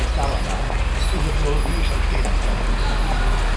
cologne, an der alten eiche, passanten
aufnahme an einem samstag mittag - gespräch zweier passanten
project: social ambiences/ listen to the people - in & outdoor nearfield recordings
altstadt sued, an der alten eiche